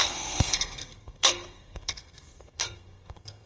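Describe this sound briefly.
A string of sharp mechanical clicks and knocks at irregular intervals, a few louder ones with a brief ring.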